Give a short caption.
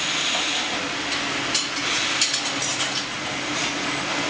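Fish-processing line machinery and conveyor belts running.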